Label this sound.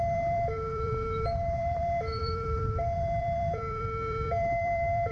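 crossing siren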